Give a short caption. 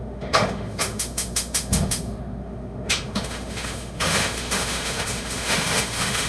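Cookware and utensils clattering at a gas stove while food is put on to cook.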